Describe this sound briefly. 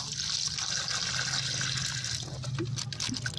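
Water sloshing and dripping as peeled bottle gourd pieces are washed by hand in a steel plate of water.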